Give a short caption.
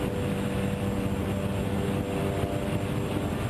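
Twin electric motors and propellers of a Twinstar RC airplane droning steadily in flight, heard from the onboard camera, with wind rumbling on the microphone.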